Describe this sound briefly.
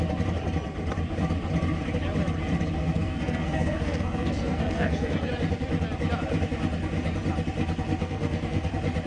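A classic car's engine idling steadily close by.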